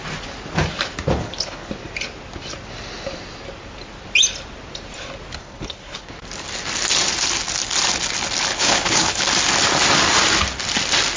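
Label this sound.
plastic bag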